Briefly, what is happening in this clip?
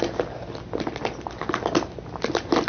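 Crispy M&M's being chewed close to the microphone.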